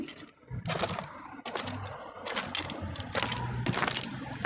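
Footsteps on a debris-strewn concrete floor: irregular sharp clinks and crunches, about two or three a second, starting about a second in after a brief near-quiet.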